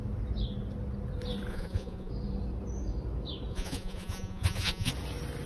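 Low rumbling rub and rustle of a tabby cat's fur against the phone's microphone, with a few sharp clicks about three and a half to four and a half seconds in. Faint, brief bird chirps sound a few times in the background.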